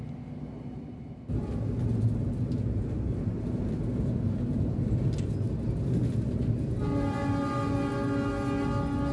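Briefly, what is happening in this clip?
Steady rumble of a passenger train running at speed, heard from inside the coach.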